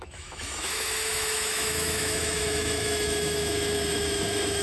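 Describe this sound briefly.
Makita cordless drill with a step drill bit boring through a hollow PVC fence post.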